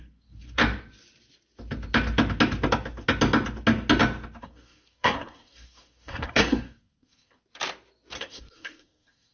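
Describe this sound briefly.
Metal knocks and clatter from a Megan Racing lower camber arm and its bolt being worked into the rear hub carrier of a BMW E46.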